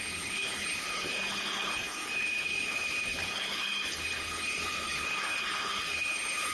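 Dreame V11 cordless stick vacuum running steadily, a rushing suction hiss with a constant high whine from its motor, as its wide head is pushed over a fabric pillow.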